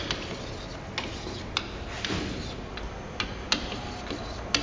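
Chalk writing on a chalkboard: faint, irregular clicks as the chalk strikes the board, with a short scratchy stroke a little over two seconds in.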